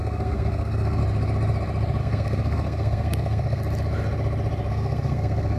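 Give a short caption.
Small outboard motor pushing an inflatable boat across the water, running steadily with an even low hum.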